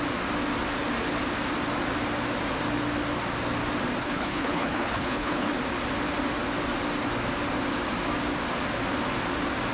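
Electric commuter train at a station, a steady rumble with a constant low hum that neither rises nor falls.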